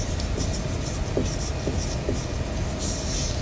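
Pen writing on paper: a run of faint, short scratching strokes as a word is written out.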